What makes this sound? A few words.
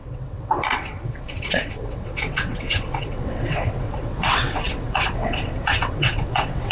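hex key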